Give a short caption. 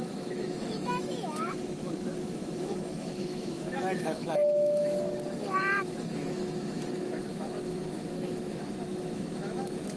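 Airliner cabin while taxiing: the steady hum of the jet engines and cabin air system with a constant tone, under passengers' chatter.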